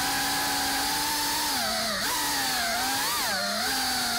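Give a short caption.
FPV freestyle quadcopter's motors and propellers whining, heard from the onboard camera.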